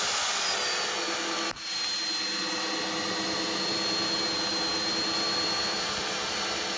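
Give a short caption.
Magnetic drill with an annular cutter boring through steel plate.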